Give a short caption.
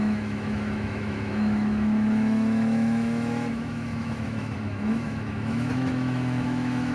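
BMW 325i E30's M50B25 2.5-litre straight-six engine pulling hard, heard from inside the cabin. Its pitch rises under throttle and breaks and recovers several times as gears change.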